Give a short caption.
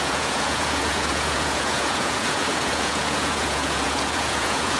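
Steady rush of water from a cascading forest stream tumbling over rocks.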